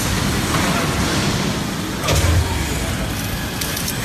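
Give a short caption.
Automated high-speed plastic cutlery production line running: injection molding machine and robotic take-out and stacking equipment giving a steady low mechanical rumble.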